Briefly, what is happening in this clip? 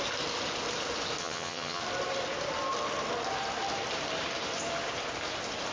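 Paneer balls deep-frying in hot oil in a pan on a gas stove turned down to medium: a steady sizzle that does not let up.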